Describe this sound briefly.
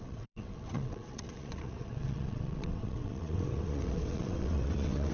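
Suzuki Jimny driving slowly, heard from inside the cabin: a steady low engine and road rumble with scattered light clicks and rattles.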